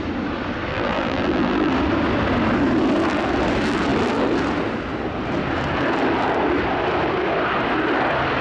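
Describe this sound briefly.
Single-engine F-16 fighter jet running loud and continuous, with a slow, slight drift in pitch.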